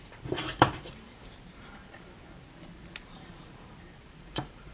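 Small plastic clicks and taps as a plastic action figure is handled and its wing pieces are pressed into the slots on its back. A short cluster of clicks comes about half a second in, the loudest of them, with a fainter click later and another near the end.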